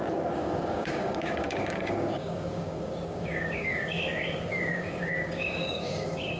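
Small birds chirping, a run of short rising and falling calls in the second half. A sharp click comes about a second in, followed by a few lighter clicks, over a steady hiss that drops away about two and a half seconds in.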